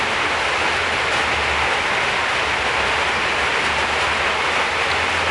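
Steady, even hiss of background noise, with no distinct sounds in it.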